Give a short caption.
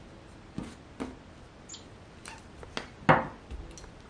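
Bread dough being pressed flat by hand and rolled out with a small rolling pin on a silicone baking mat: irregular soft taps and thuds.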